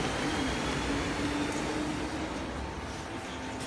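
MTR M-Train electric multiple unit heard from inside the car as it slows to a stop at a station: a low running rumble and a steady motor tone fade out about two and a half to three seconds in, leaving a quieter hum.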